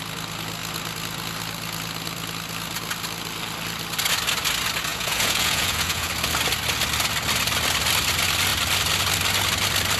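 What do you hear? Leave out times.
Rolls-Royce Merlin V12 aero engine running at idle with a steady low note.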